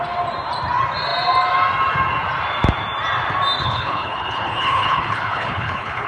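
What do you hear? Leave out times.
Echoing din of a multi-court volleyball tournament in a large hall: many overlapping voices, short high squeaks, and balls being hit and bouncing.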